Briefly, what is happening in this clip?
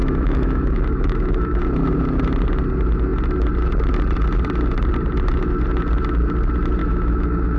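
Honda CRF250L's single-cylinder four-stroke engine running under way, its pitch rising and falling with the throttle, over a heavy low rumble.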